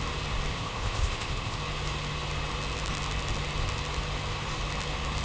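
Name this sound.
background noise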